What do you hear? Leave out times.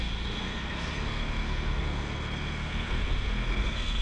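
Go-kart running at speed, heard from on board, its motor note rising and falling through the corners.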